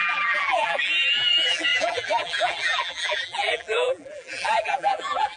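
Two drawn-out high-pitched screams, the second higher than the first, followed by rapid snickering laughter.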